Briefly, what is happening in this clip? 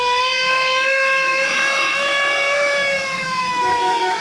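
Several siren tones wailing together, each pitch drifting slowly up and down and overlapping the others.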